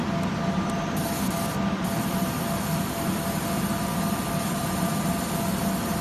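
UV laser marking machine running while it engraves a glass tumbler: a steady hiss with a faint, steady high whine.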